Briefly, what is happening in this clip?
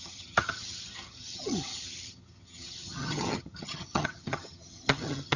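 Scraping, rubbing and clicking of a Phillips screwdriver being worked on the screws that hold a dishwasher's water inlet valve, with knocks of hand and tool against the metal underside.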